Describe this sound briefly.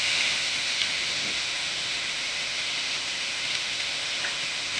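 Butter sizzling as it melts and foams in a frying pan: a faint, steady crackling hiss.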